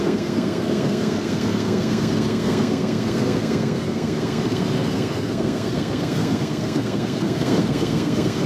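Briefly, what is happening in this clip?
A motorboat engine drones steadily, with a hum that drifts slowly in pitch, under a haze of wind on the microphone.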